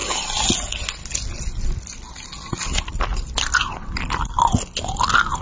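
Close-miked crunching and crackling of crispy fried dough balls being pulled apart, bitten and chewed, in irregular crackles.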